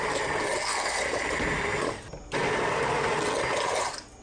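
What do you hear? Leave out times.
KitchenAid 2-speed hand blender motor running in a pot of hot butternut squash soup, pureeing the cooked chunks. It starts with a few short pulses.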